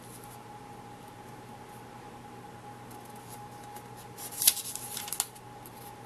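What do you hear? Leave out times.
Paper pages of a book being handled and turned.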